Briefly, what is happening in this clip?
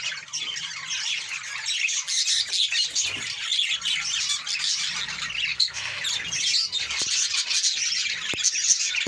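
A flock of budgerigars chattering continuously, a dense stream of rapid, high-pitched chirps from many birds at once.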